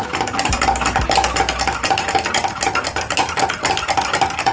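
A spoon stirring yeast and sugar into water in a measuring jug, clicking rapidly and steadily against the sides of the jug.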